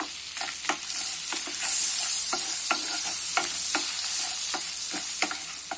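Whole spices (dry red chillies, cinnamon and cardamom) sizzling in hot oil and butter in a non-stick kadai. The steady hiss grows louder about two seconds in. A wooden spatula stirring them makes many short clicks and scrapes against the pan.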